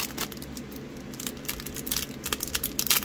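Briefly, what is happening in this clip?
Thin clear plastic wrapper crinkling and crackling as it is peeled off a trading card.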